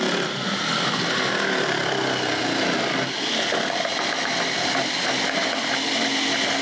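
Bullet mixer grinder's motor running with the slicer/grater disc attachment while a carrot is pushed through the feed tube and shredded, with a rapid ticking in the middle as the carrot is pressed into the disc. The motor cuts off just before the end.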